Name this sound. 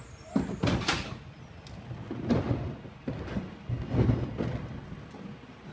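garbage truck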